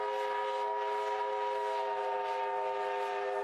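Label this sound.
steam train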